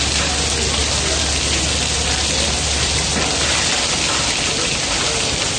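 Heavy rain mixed with hail pelting a wooden deck and the ground: a steady, dense hiss with scattered sharper ticks.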